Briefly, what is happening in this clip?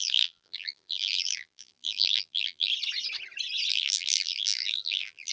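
Small birds chirping.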